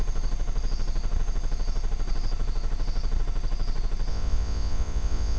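Steady low rumble in the trail camera's microphone, with a high-pitched insect call pulsing about twice a second over a steady high hum.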